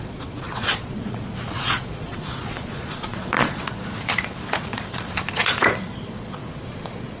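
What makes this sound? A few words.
wood carving gouge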